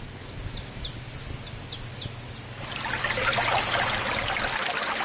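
A songbird repeats a short, high chirp about three times a second. About two and a half seconds in, the trickling and babbling of a shallow forest stream takes over.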